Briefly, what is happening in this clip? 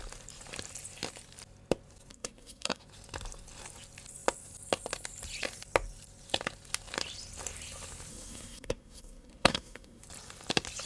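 Fresh blocks of Sports Chalk gym chalk being crushed and crumbled by hand. The sound is a dense crunching and crackling, broken by frequent sharp snaps, several of them standing out loudly.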